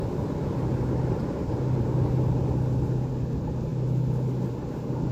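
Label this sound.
engine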